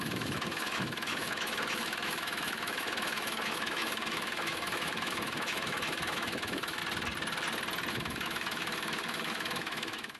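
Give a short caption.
Farm tractor engine running steadily while the tractor drives along, heard from on board.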